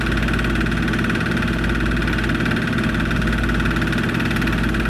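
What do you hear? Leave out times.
Film projector running: a steady mechanical hum with a slow, even throb low down and hiss above, unchanging.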